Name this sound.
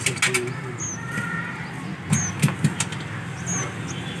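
speaker brackets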